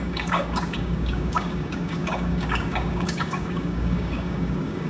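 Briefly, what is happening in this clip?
Used diesel engine oil dripping and trickling from the Kubota M6040's removed spin-on oil filter into the drain pan as the filter is tipped to empty it, a run of small irregular drips.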